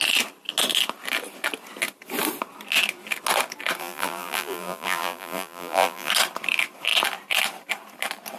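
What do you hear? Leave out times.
Close-miked chewing of slate bar coated in thick red clay paste: dense, irregular crunching and crackling.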